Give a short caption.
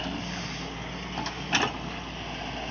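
Doosan DX140 excavator's diesel engine running steadily under hydraulic load.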